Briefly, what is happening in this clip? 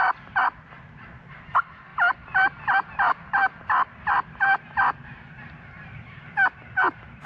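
Turkeys yelping.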